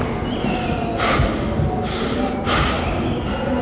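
A man breathing heavily, with loud, rasping breaths about a second in and again near the three-second mark and fainter ones between.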